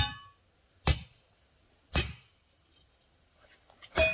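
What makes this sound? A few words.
hoe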